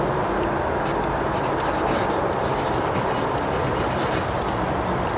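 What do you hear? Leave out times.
Pencil scratching on paper in short, irregular strokes as words are written, over a steady low hum.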